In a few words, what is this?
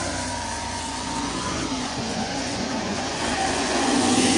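tractor engine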